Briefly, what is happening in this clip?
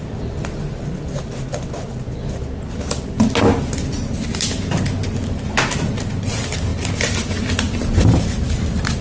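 A paper seed packet being handled and torn open by hand: scattered rustling and crinkling with a few sharper crackles, coming in short irregular bursts.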